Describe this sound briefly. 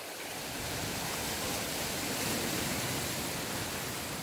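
Ocean surf surging and breaking among coastal rocks.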